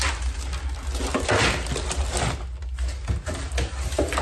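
Cardboard and plastic packaging rustling and knocking as a bagged aluminium undershroud panel is lifted out of its box, with one sharp knock a little under one and a half seconds in.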